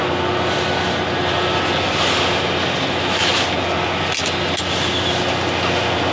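Steady hum of industrial site machinery, with a louder passing noise fading out at the start. Two sharp knocks sound about four and four and a half seconds in.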